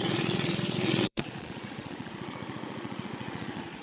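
Small motorboat engine running steadily with a fast even pulse. About a second in the sound cuts out for an instant, then the engine carries on much quieter and fades.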